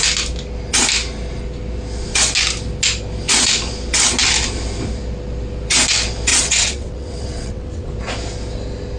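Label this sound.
spray can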